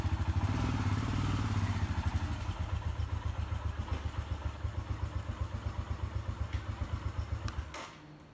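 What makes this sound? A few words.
motorcycle engine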